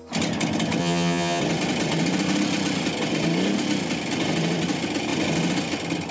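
Kawasaki 500SS Mach III's two-stroke triple engine running unevenly, its revs wavering up and down, after being kick-started from a year's standing.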